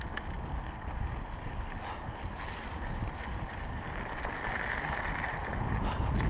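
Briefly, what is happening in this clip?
A mountain bike riding fast down a rough, wet dirt trail: a steady rush of tyres on dirt and wind buffeting the microphone, with occasional clicks and knocks from the bike.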